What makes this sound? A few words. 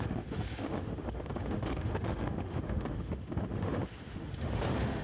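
wind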